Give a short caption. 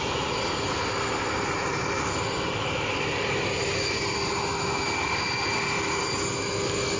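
Steady aircraft noise on an airport apron: an even roar with a constant high whine, from parked jet airliner equipment such as a running auxiliary power unit.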